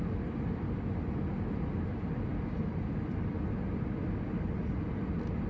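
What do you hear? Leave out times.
Airbus A320 cabin noise on approach, heard from a seat beside the wing: a steady low rush of engine and airflow that does not change.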